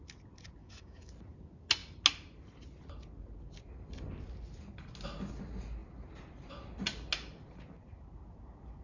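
Light ticks and taps of hand work on the bolts of a BMW M52 engine's timing cover, with two pairs of sharp clicks, one about two seconds in and one about seven seconds in.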